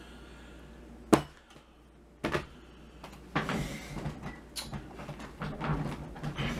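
A camera being handled and positioned at close range: two sharp knocks, one under one and a half seconds in and one about two and a half seconds in, followed by irregular rustling and fumbling.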